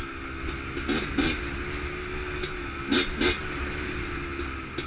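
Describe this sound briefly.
1987 Honda TRX250R's single-cylinder two-stroke engine running under way, its pitch rising and falling with the throttle.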